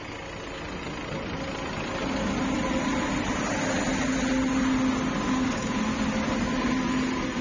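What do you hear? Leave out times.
Indian Railways electric locomotive sounding its horn.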